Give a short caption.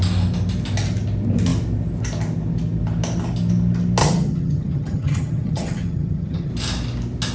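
Scattered small clicks and knocks of metal parts as the pylon of an above-knee prosthetic leg is adjusted by hand, over a low steady hum.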